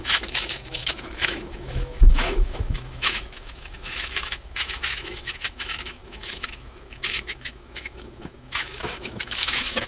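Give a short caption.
Folded tissue paper being worked by hand.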